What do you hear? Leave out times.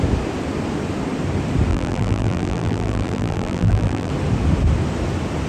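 Steady rushing noise of ocean surf breaking.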